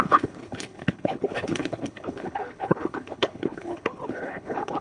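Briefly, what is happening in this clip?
A flock of chickens clucking and calling while they feed.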